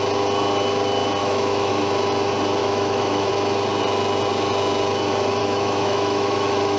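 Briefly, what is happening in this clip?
Bosch stand mixer's motor running steadily with a humming whine as it beats flour into cake batter.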